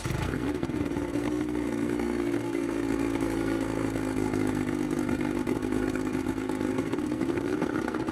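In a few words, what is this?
outboard motor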